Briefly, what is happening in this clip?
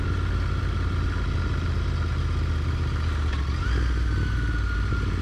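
Motorcycle engine running at low, steady revs, heard from on the bike while riding slowly.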